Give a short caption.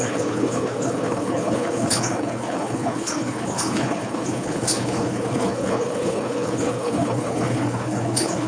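Steady electric hum of a Bryant Plus 90i gas furnace running.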